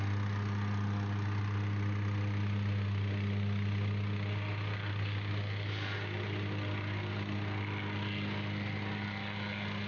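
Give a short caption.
A small engine running steadily at an even speed, with a constant low hum.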